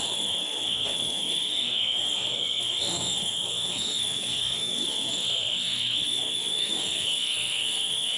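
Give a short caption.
Red fire-alarm horn-strobe unit sounding a loud, steady, high-pitched horn tone without pauses.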